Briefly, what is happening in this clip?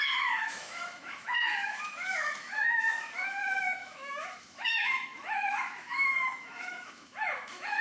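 A litter of 8-day-old Rottweiler puppies crying and squealing, many high-pitched calls overlapping without a break. They are hungry and waiting to be fed.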